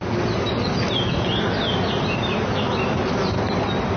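Honey bees buzzing around a comb frame lifted from an open hive, a steady low hum of many bees. A run of short, high chirps sounds over it in the first three seconds.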